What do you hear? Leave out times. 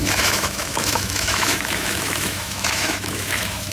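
A dry, gritty red slab crunching and crackling as it is crumbled apart by hand, with a run of sharp gritty cracks.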